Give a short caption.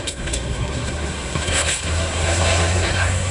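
Light metallic clinks and rattles, a handful of sharp ones spread through, over a low steady hum.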